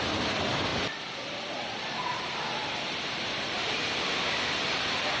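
Waterfall pouring down a rock face, a loud, steady rush of falling water with faint voices behind it. About a second in, the rush turns a little quieter and loses its low rumble.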